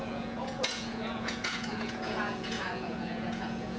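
Restaurant background noise: indistinct voices and dishes and cutlery clinking, with one sharp clink a little under a second in, over a steady low hum.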